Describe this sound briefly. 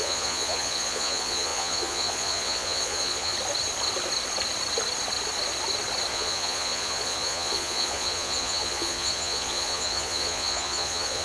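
Crickets trilling in a steady, unbroken chorus at two high pitches, over the even rush and trickle of flowing river water.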